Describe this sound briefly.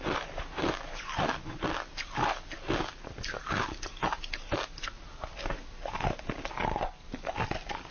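Crunching and chewing mouthfuls of purple-coloured crushed ice, a rapid, uneven run of sharp icy crunches.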